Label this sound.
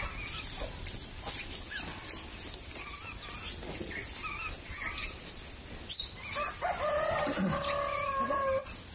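rooster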